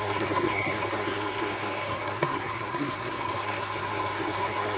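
KitchenAid Artisan tilt-head stand mixer running steadily with a flex-edge beater, beating chocolate buttercream frosting in its steel bowl: a constant motor hum and whir. Two faint clicks come near the middle.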